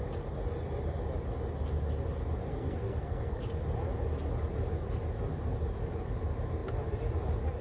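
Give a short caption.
Steady low rumble of idling engines.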